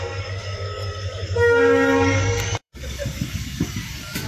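Train horn blowing a steady blast of about a second, starting about one and a half seconds in. After a sudden cut it gives way to the low rumble and rattle of a moving railway coach.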